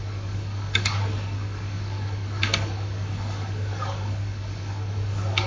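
Computer mouse clicking: a single click about half a second in, then two quick double clicks. A faint steady low hum runs under it.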